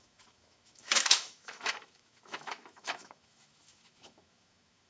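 Four short rustling scuffs over about two seconds, starting about a second in. The first is the loudest.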